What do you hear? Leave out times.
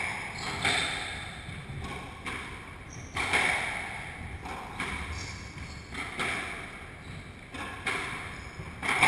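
Squash rally.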